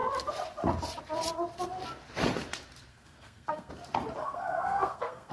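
Domestic hens clucking softly in two short spells, with a few sharp taps in between.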